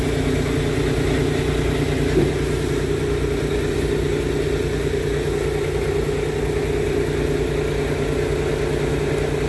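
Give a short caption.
Scania R truck's diesel engine idling steadily, with a couple of brief clicks over it.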